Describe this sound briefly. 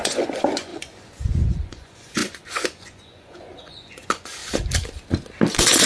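Plastic packaging crinkling and rustling while smartphones are lifted out of and put back into cardboard boxes, with light clicks and dull thumps of the boxes and phones being handled.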